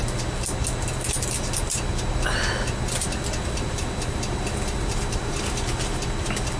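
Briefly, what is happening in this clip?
Small plastic packaging of eyeliner pencils being worked open by hand.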